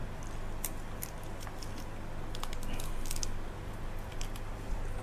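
Scattered crisp clicks and crackles of fingers prying apart the hard shell and wings of a giant water bug, thickest in the second half.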